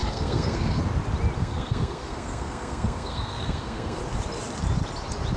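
Wind rumbling on the microphone, with birds chirping in the trees and a couple of thin, high whistles near the middle.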